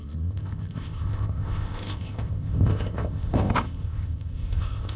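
Noises from a kayak while a hooked redfish is fought beside it: a steady low rumble with a few sharp knocks, the loudest two about three and three and a half seconds in.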